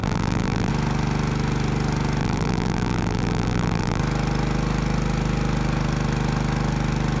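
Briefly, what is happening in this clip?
Predator 212cc single-cylinder engine running steadily at about 3000 RPM, held by its governor while it drives an alternator under a heavy electrical load of about 3 horsepower.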